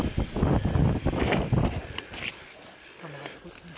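Wind noise on an action camera's microphone and a mountain bike rolling fast over a wet, rough singletrack, with knocks and rattles from the tyres and frame over bumps. The noise drops away about halfway through.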